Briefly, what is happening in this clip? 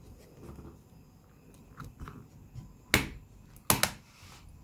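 Sharp plastic clicks and snaps as the Samsung Galaxy S4's housing clips are pried apart with a thin tool. A few faint clicks come first.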